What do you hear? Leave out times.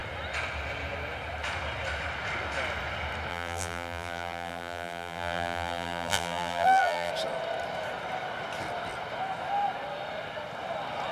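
Open-air ballpark background of scattered voices and shouts.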